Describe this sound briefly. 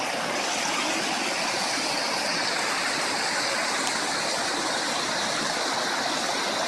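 Water pouring over a low concrete weir and splashing into churning water below, a steady rushing noise with no change throughout.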